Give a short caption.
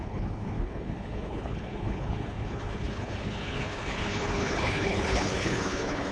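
Steady urban traffic rumble.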